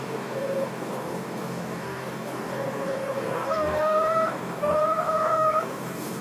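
Hens calling in a straw nest box: a few short notes, then two longer held calls, each about a second long, about three and a half and five seconds in.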